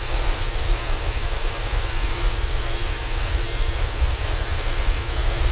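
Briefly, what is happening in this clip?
Loud, steady static hiss with a low rumble underneath, unchanging throughout.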